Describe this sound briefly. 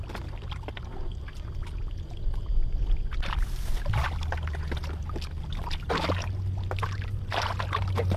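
Irregular splashing and sloshing in shallow muddy water as hands and legs work through the mud, groping for catfish, with a low steady hum underneath for much of the time.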